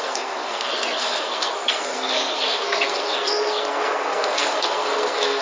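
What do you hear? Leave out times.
Small songbirds chirping and calling in scattered short notes over a steady background of outdoor noise.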